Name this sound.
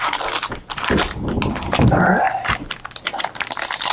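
foil wrapper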